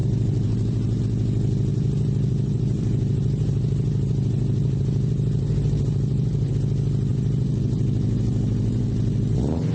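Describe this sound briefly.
Subaru Impreza WRX's turbocharged flat-four engine idling steadily right after a cold start.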